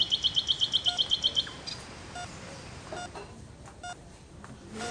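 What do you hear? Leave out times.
Birds chirping.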